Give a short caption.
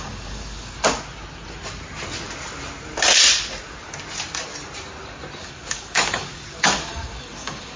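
Scattered clicks and knocks of Samsung The Frame TV bezel strips being handled: picked up off the floor and pressed into place along the TV's edges.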